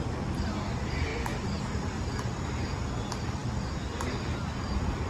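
Open-air ambience: a steady hiss with a low rumble, faint distant voices, and a faint sharp click about once a second.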